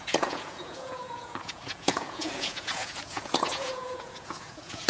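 Tennis rally on a clay court: a racket strikes the ball four times, about every second and a half, as the ball is hit back and forth.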